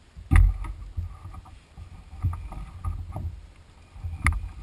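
Hollow knocks and thumps on a plastic pedal kayak's hull, the loudest about half a second in and another near the end. Between them comes faint clicking from a spinning reel as a hooked fish is played on a bent rod.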